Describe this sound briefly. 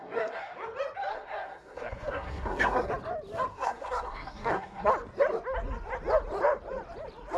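A pack of dogs barking and yipping together, many voices overlapping.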